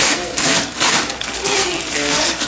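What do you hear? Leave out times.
Tissue paper and gift-wrap paper rustling and tearing as a present is unwrapped, in several short bursts.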